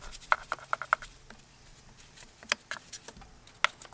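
Sharp metallic clicks of a hand tool working among the engine's coil packs: a quick run of clicks in the first second, then two single clicks a second or so apart.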